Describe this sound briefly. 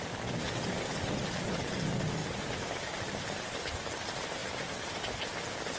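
Steady rain falling, with scattered ticks of individual drops.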